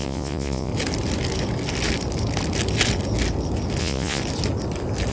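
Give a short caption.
A fruit-wrapping bag crinkling and rustling in many short, irregular crackles as it is wrapped around a young mango fruit on the tree.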